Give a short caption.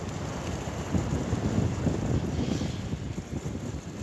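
Wind buffeting the microphone on a moving motorcycle: a loud, uneven low rush that swells and drops in gusts.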